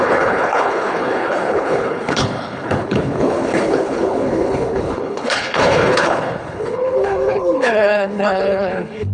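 Skateboard rolling on a smooth concrete floor, with several sharp clacks of the board and a loud impact about five and a half seconds in as it goes onto a ledge. A pitched, wavering sound follows, dropping in pitch, until shortly before the end.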